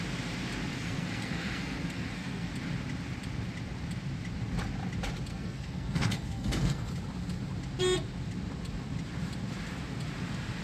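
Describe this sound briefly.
Steady car-cabin noise of a car driving on a wet road in heavy rain, the rain beating on the car.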